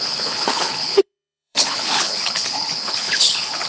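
Steady high-pitched insect drone, broken by a half-second gap of complete silence just over a second in. Scattered light clicks, and a short call falling in pitch about three and a half seconds in.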